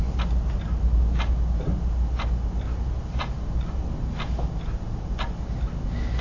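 A clock ticking steadily about once a second, each strong tick followed by a fainter one, over a low steady hum.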